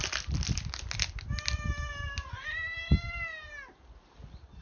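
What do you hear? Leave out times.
Domestic cats yowling at each other in a territorial standoff.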